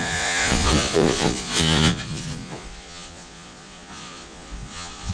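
A few sharp knocks and thumps in the first two seconds, the loudest about two seconds in, then quieter with a few faint ticks.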